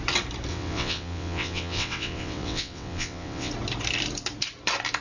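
Small plastic slime cup and its packaging handled in the fingers: irregular light plastic clicks, taps and crinkles as its sealed lid is picked at, over a low steady hum.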